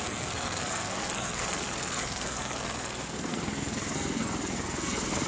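MV-22 Osprey tiltrotor hovering with its nacelles tilted up, giving a steady rotor and engine noise with a rapid flutter. The noise grows a little louder about halfway through.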